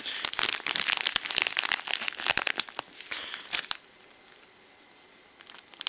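Clear plastic bag of soft plastic fishing lures crinkling as it is handled. It gives a dense run of crackles that stops about three and a half seconds in.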